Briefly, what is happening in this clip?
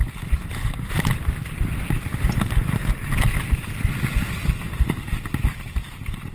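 Mountain bike riding fast down a rough gravel trail, heard from on the bike: a constant low rumble of tyres and wind with steady rattling and crunching over stones, and a few loud sharp knocks from hard bumps.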